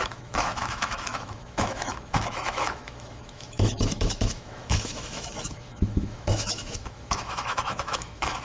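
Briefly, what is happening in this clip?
A stencil brush scrubbing and dabbing metallic gilding paste through a stencil onto a canvas panel.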